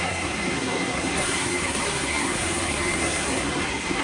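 Steady hum and fan-like noise of running lab equipment, with a faint, constant high whine.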